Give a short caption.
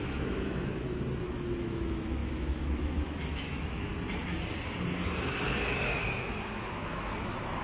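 City street traffic: a steady low rumble of road vehicles, with cars and buses running and passing on the road alongside.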